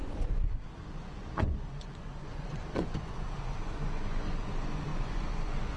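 2009 Honda Civic's 1.8-litre four-cylinder engine idling steadily, heard from in and around the cabin. A thump comes about one and a half seconds in and a sharp click about three seconds in.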